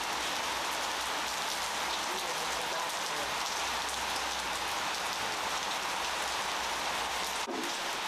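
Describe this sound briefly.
Steady sizzle of food frying in hot oil.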